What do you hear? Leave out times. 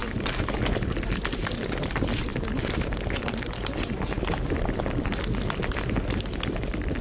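Steady, dense crackling noise: a constant hiss full of small irregular pops and clicks, used as the masking background track of a subliminal audio.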